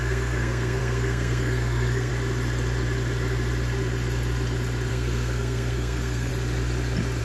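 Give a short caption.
Aquarium pump running steadily.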